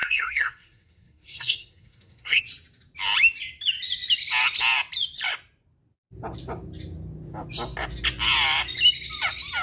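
Javan myna singing: a few falling whistled notes, then bursts of harsh squawks and chattering calls, broken by short pauses, with quick clicking notes near the end.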